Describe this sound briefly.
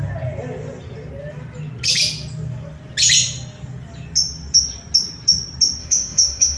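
Caged lovebird giving a few harsh, shrill calls.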